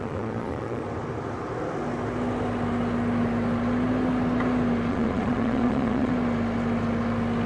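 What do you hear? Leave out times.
Caterpillar hydraulic excavator's diesel engine running steadily as the bucket digs soil, swelling louder at times.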